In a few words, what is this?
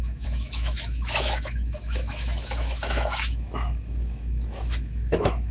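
pouring water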